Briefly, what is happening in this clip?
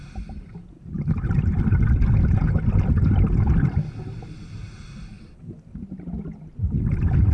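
A scuba diver breathing underwater, picked up by the camera.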